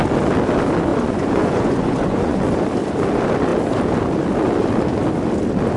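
Steady wind noise on the microphone, with water rushing along the hulls of a Reynolds 21 catamaran under sail.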